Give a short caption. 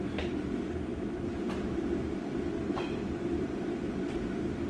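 Steady low mechanical hum.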